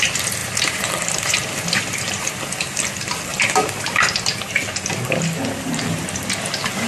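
A star-fruit-shaped dough sweet deep-frying in hot oil in a kadai: a faint steady fizz with scattered crackles as oil is spooned over it so it puffs up. A few sharp clicks of a metal slotted spoon against the pan, around the middle.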